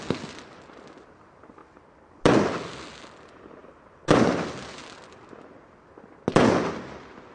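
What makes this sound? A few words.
fireworks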